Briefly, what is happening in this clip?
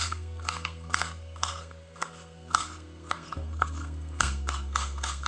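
Kitchen knife chopping a yellow bell pepper on a cutting board.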